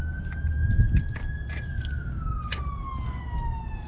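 Emergency-vehicle siren wailing in the background: one slow cycle that holds high, then falls steadily in pitch and sweeps back up sharply near the end. It sits over a low rumble, with a few sharp metallic clicks from channel-lock pliers working a hose clamp.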